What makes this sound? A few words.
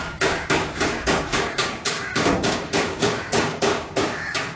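hammer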